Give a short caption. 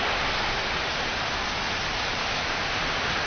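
Traffic passing on a flooded, rain-soaked road: tyres hissing through standing water and throwing spray. The noise is steady, swelling as each vehicle goes by.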